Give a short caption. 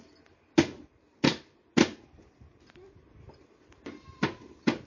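Children slapping the head of a plastic toy drum with their open hands.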